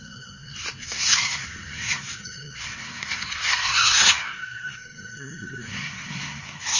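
Axial SCX24 1/24-scale rock crawler's Injora 66T brushed motor and small geartrain whining in several short throttle bursts, the pitch rising and falling with the throttle. The longest and loudest burst comes about halfway through.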